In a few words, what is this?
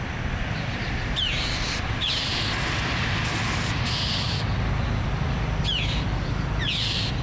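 mockingbird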